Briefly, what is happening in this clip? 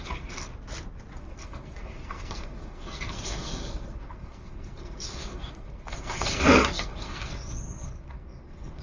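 Raffia paper yarn rustling and crackling as a needle and raffia thread are pulled through a crocheted strip: faint scattered scratches.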